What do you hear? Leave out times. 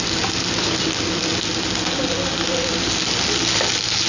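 Chopped cabbage, onion and green chilli sizzling in hot oil in a nonstick frying pan, stirred and scraped with a wooden spatula.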